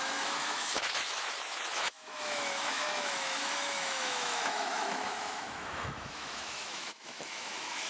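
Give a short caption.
Car driving, heard from inside: steady road and wind noise with an engine note drifting up and down in pitch.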